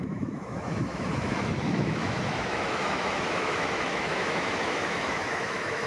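TransPennine Express Class 802 train passing through the station at speed: a steady rush of wheel and air noise that builds about a second in and holds as the train sweeps by.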